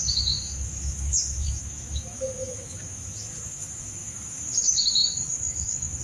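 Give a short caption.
Insects trilling in a steady, high-pitched drone, with scattered short bird chirps.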